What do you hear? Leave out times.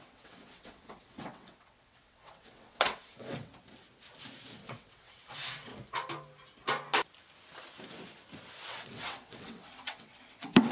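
Sand poured out of a metal bucket onto a canvas drop cloth, with rustling, scraping and bucket handling.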